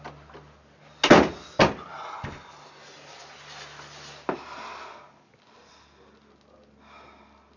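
A front door slammed shut, a sharp bang about a second in with a second thud half a second later, then hard breathing and another smaller knock against the door.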